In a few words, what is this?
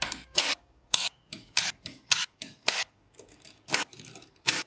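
magnet balls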